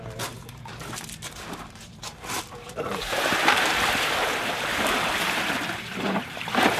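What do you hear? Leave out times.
Gravel crunching under footsteps.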